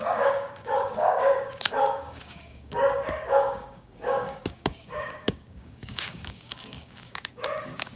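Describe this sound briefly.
Rustling and crinkling of a zippered DVD binder's sleeves as its pages are handled and turned, with many short clicks and scrapes.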